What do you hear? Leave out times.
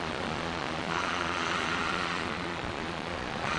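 Steady roar of city street traffic heard from high above.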